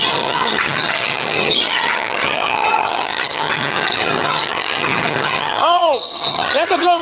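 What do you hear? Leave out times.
Basketball game sound in an echoing gym: the ball bouncing on the hardwood under a steady mix of many voices from players, cheerleaders and spectators.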